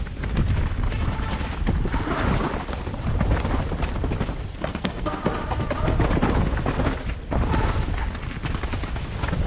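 Wind buffeting a GoPro action camera's microphone during a fast mountain bike descent, a loud steady rumble, with the frequent clatter and knocks of the bike running over dirt, roots and rocks.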